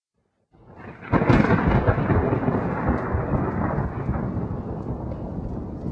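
A loud rumbling crash: after a moment of silence it swells, breaks sharply about a second in, then rolls on and slowly fades.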